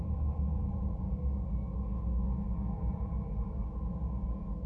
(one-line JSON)
{"title": "Rytmečio g., Karkiškės, Lithuania - Water tower support cable", "date": "2020-05-01 11:00:00", "description": "Dual contact microphone recording of a long water tower support cable. Wind, ambience and occasional traffic sounds are droning and reverberating along the cable.", "latitude": "54.88", "longitude": "23.83", "altitude": "75", "timezone": "Europe/Vilnius"}